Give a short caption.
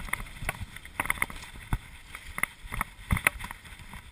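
Cube LTD Pro hardtail mountain bike ridden fast down a rough dirt forest trail: a constant clatter of rattling and knocking from the bike as its tyres run over ruts and roots, with wind rushing over the camera microphone.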